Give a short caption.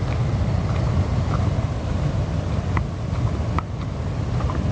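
Walking through dry brush: scattered short crackles and ticks of twigs and leaves over a steady low rushing noise.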